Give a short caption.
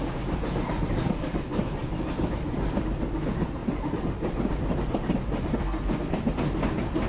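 Train running along the track, heard from on board: a steady rumble and clatter of the carriage wheels on the rails.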